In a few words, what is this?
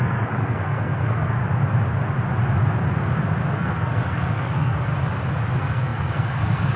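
jet airliner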